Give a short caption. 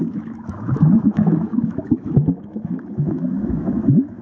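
Muffled underwater sound from a microphone held under water: bubbles gurgling and water churning in irregular low swells, with only faint traces of higher sounds.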